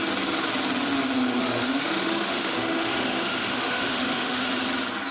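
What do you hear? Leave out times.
Ryobi electric drill with a spade bit running continuously as it bores a hole into a wooden board. Its motor pitch wavers slightly as it works.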